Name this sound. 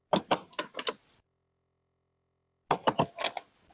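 building bricks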